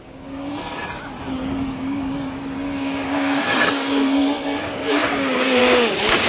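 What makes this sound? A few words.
rally car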